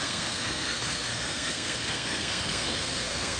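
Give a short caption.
Vacuum in blower mode, a steady rush of air from its hose nozzle aimed at a car's wet rear window, blowing the rain droplets off the glass.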